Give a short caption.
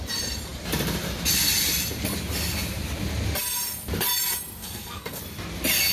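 Freight train boxcars rolling past close by: a steady rumble of steel wheels on rail with intermittent clacks, and a thin high squeal from the wheels.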